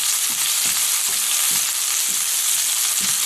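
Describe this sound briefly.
Cod fillet and chopped garlic sizzling in hot oil and butter in a frying pan, a steady hiss as the garlic is briefly toasted. Now and then a spatula lightly scrapes and taps the pan as it stirs the garlic.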